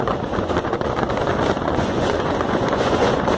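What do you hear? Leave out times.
A train running over a steel truss bridge, heard from on board: a steady rumble of wheels on the track, with wind buffeting the microphone.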